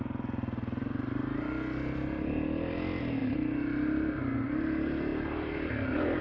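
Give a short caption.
2023 Honda CRF250F's single-cylinder four-stroke engine being ridden on a trail, revving up and down again and again as the throttle is worked.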